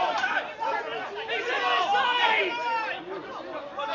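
Several men's voices calling and shouting over one another, indistinct, with no words that can be made out.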